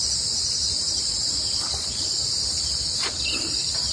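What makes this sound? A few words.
cicada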